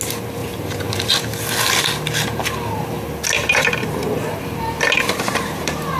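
Sheets of paper rustling and small plastic toy pieces clicking and knocking as they are handled, in a few short bursts.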